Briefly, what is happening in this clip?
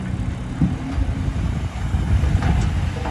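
Dump truck's diesel engine running steadily to power the raised tipper bed, with a few short knocks as the load of soil slides out of the bed.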